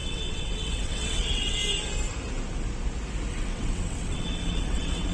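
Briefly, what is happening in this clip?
A car driving slowly in town traffic, heard from inside the cabin: a steady low rumble of engine and road noise. High-pitched tones come and go over it several times.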